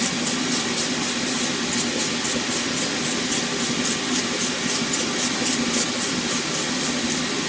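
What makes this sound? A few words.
sprayer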